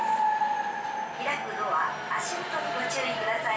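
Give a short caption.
Sapporo Namboku Line 5000-series rubber-tyred subway train heard from inside the car, running with a loud, steady noise.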